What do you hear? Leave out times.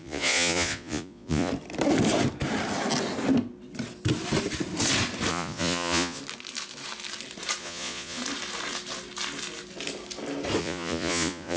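Cardboard shipping case and shrink-wrapped boxes being handled.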